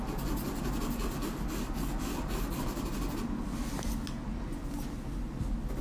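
Pastel pencil scratching and rubbing across toned paper in irregular strokes, with a couple of sharper ticks about halfway through.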